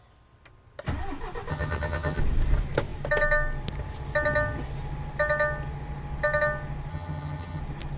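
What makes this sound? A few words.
truck engine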